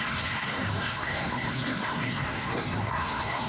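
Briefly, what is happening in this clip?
Tamarind water poured from a small plastic bowl onto chicken pieces in a pan, a thin stream splashing and trickling onto the meat and spice paste.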